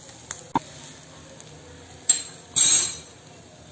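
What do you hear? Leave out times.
Ground coconut-and-chilli masala sizzling softly in hot oil in a nonstick kadai as it is stirred with a steel spoon, with a few light clinks of the spoon on the pan.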